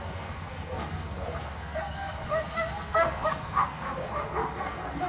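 A dog barking: a run of short barks and yips, the loudest about two and a half seconds in, over a steady low rumble.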